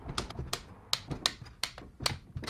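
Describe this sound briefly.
Ratchet wrench clicking as bolts on a ZF6HP26 automatic transmission are tightened.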